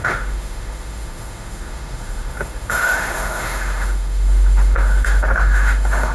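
Paper trimmer cutting patterned paper: a few clicks as the sheet and cutting head are set, then a scraping hiss about two and a half seconds in as the blade slides along its track through the paper, followed by more light clicks.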